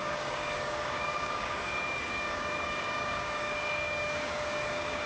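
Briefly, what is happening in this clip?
HMT RM63 radial arm drill's spindle and geared drill head running at top speed, 1800 rpm: a steady whir with a constant high tone and no major noise, a sign of a drive in good order.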